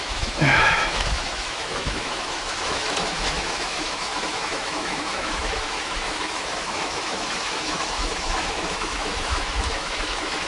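Steady rushing of running water from a stream swollen by recent rain. About a second in there is one brief sound that falls in pitch, louder than the rest.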